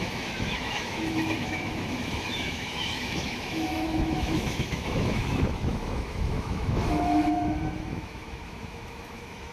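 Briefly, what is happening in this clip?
A Rajdhani Express of LHB coaches passing through a station at speed.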